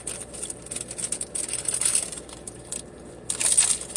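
A small wrapper crinkling and tearing as it is opened by hand: a run of quick crackles, with a brief lull about three seconds in.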